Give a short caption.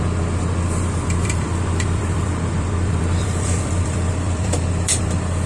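Chinese Model 2608 kerosene stove burning with a blue flame: a steady low hum.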